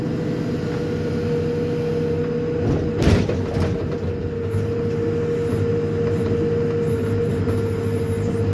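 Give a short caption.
Hidromek HMK 102S backhoe loader running under load from the cab while the backhoe digs, its diesel engine and hydraulics making a steady drone with a constant whine.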